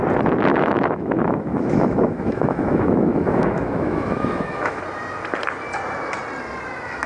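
Wind rushing over the microphone of a moving bike-mounted camera, mixed with road rumble. About four and a half seconds in it eases, and a few sharp knocks and faint high tones that fall slowly in pitch come through.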